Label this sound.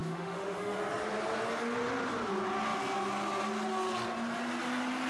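car engine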